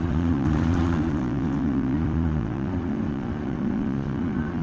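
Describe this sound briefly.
Diesel engine and Allison automatic gearbox of an Alexander Dennis Enviro200 bus heard from on board, the engine note rising and falling through the gears.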